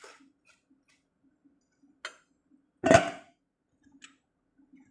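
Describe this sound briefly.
Metal spoon scraping seeds out of a halved papaya and knocking against a stainless steel bowl: irregular scrapes and clinks.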